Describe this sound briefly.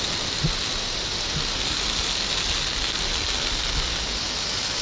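Garden hose spray nozzle shooting a steady jet of water onto a paved driveway, a continuous hiss of spray and splashing as it washes mud along.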